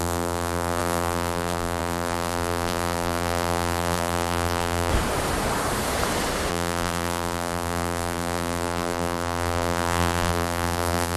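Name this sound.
ocean waves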